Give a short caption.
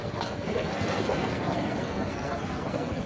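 Small sea waves lapping and washing around shore rocks: a steady wash of water with wind on the microphone.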